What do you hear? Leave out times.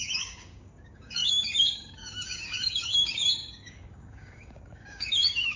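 Lorikeets calling. A few rising whistled chirps come first.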